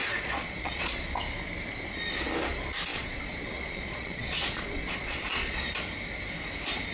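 Cooked crab shell cracking and crunching as it is broken apart by hand and chewed: a string of irregular sharp crackles, about ten in all, over a steady faint high whine.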